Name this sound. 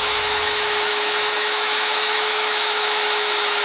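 rotary tool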